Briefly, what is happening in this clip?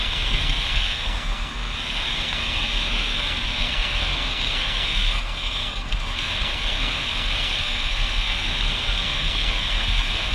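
Steady rush of wind and road noise on a camera mounted on a moving motorcycle riding a wet road, with a low buffeting rumble underneath and the engine heard only faintly.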